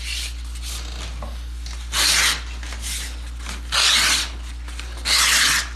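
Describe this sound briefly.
Knife blade scraping a thin black ash splint drawn across a leather lap pad.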